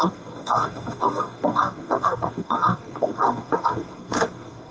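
Small Phillips screwdriver turning the clamp screw of a soundhole pickup in an acoustic guitar: a run of short squeaks about every half second as the screw is snugged up. A sharp click about four seconds in.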